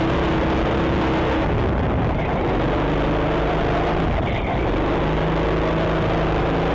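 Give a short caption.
Go-kart driven hard around an indoor track, heard from on board: a constant rough noise, with the kart's motor note rising on the straights and dropping back into the corners over and over.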